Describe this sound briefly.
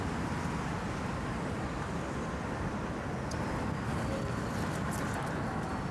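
Street traffic noise from passing cars, steady throughout.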